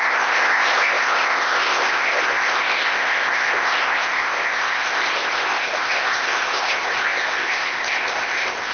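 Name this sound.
audience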